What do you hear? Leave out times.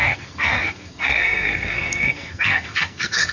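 Black cat hissing and spitting in short bursts.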